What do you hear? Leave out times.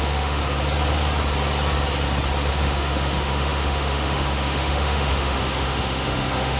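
Engine of an old open-topped four-wheel-drive vehicle running steadily while driving.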